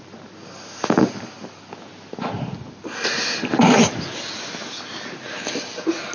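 Bedding rustling and scuffling in several short bursts as a kitten pounces and wrestles on a duvet, with the loudest bout about two and a half to three and a half seconds in.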